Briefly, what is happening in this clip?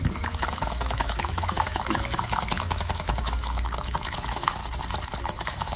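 A whisk beating egg in a glass bowl: fast, irregular wet slapping and clicking of the wires through the liquid.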